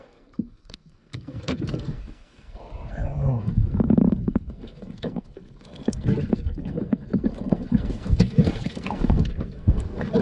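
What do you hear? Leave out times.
Water running and sloshing in a bass boat's livewell while fish are handled and culled.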